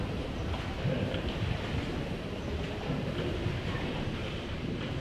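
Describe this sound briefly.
James Kay steam engine running steadily, a continuous churning clatter of its crank, valve gear and moving rods.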